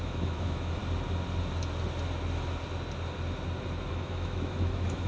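Sportfishing boat's engine running steadily under way, a deep even drone over the rush of wake water and wind.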